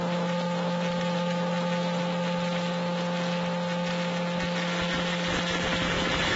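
A very loud car-audio sound system rig, the F250 Mega Truck's, blasting one long steady buzzing tone held without a change in pitch.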